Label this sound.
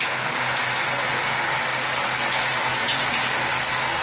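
rain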